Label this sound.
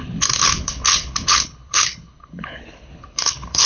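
ratchet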